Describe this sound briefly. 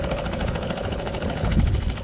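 Wind buffeting the microphone in a steady, crackling rumble.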